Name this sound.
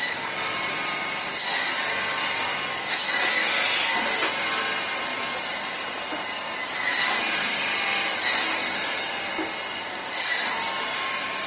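bandsaw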